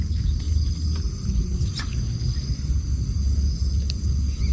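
Night insects trilling steadily at high pitch over a loud, uneven low rumble on the microphone, with a sharp click about two seconds in and another near four seconds.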